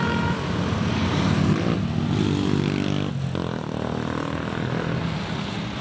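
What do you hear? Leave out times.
Bus 'telolet' multi-tone horns playing quick, changing jingles of short notes in two long stretches.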